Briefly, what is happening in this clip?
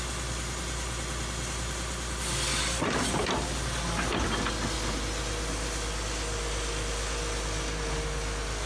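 Link-Belt 3400 excavator's diesel engine running steadily.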